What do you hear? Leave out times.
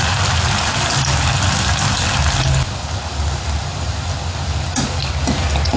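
Poha and potato fingers deep-frying in hot oil in a steel kadai, a steady sizzle and crackle.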